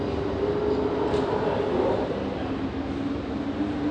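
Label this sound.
gearbox parts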